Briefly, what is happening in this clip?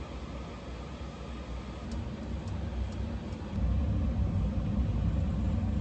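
Large commercial oil burner firing on a steam boiler.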